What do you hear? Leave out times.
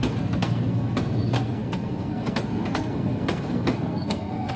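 Passenger train's carriages rolling past close by.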